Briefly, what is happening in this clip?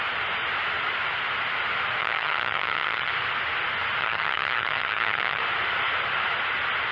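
Steady, even hiss with no thunder or other distinct events.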